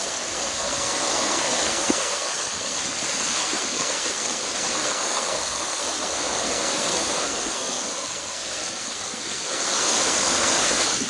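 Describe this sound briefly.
Storm wind of about 40 mph, gusting to 60, rushing through palm fronds in a continuous rush that swells and eases with the gusts.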